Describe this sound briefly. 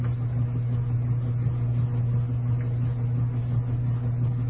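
Washing machine running with a steady, unchanging low hum and a few faint ticks.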